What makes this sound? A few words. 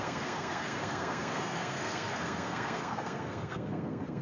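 train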